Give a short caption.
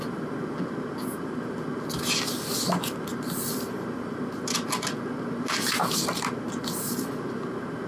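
Pages of a glossy photobook being turned and smoothed by hand.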